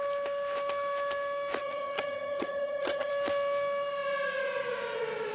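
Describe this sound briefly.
Air-raid siren sounding on one steady pitch.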